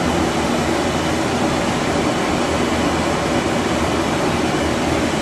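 Steady flight-deck noise of an Airbus A330 on approach: an even rush of air and ventilation hum, heaviest in the deep range, with no distinct events.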